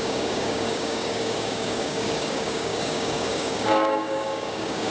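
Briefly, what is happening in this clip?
Osaka subway Chuo Line electric trains. First a steady hum from a train standing at the platform.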